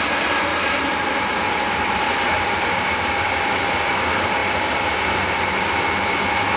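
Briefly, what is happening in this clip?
Tupolev Tu-154M's three rear-mounted Soloviev D-30KU-154 turbofans running at taxi power: a steady jet roar with high whining tones.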